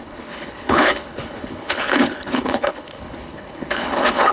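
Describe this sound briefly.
Steel pointing trowel scraping wet mortar against brick in a few short, separate strokes.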